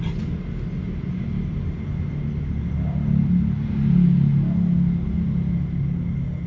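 A low, steady engine-like rumble that grows louder about three seconds in and eases off toward the end, with a faint steady high tone above it.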